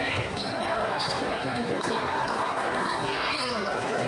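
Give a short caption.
Basketball game sounds in a large gym: a basketball bouncing on the hardwood, sneakers squeaking, and the voices of players and spectators calling out.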